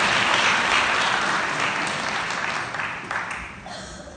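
Audience applauding, the clapping steadily fading and dying away by the end.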